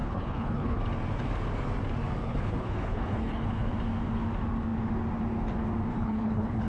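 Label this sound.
bicycle bell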